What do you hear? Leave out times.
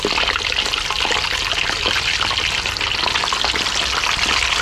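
Pork belly slices deep-frying in hot oil in a large metal wok.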